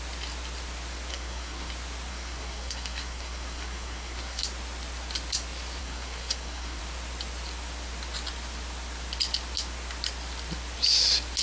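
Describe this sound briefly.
Small metal pins and parts from a disassembled Assa Twin Exclusive lock cylinder clicking lightly as they are handled and set down on a work surface. There are scattered faint clicks.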